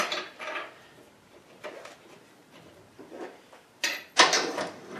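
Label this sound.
ratchet wrench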